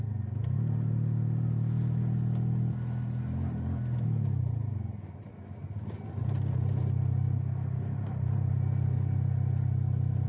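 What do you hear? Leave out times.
Vehicle engine running steadily on the road with road noise.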